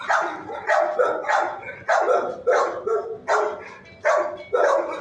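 Dogs barking over and over in a shelter kennel block, about two barks a second.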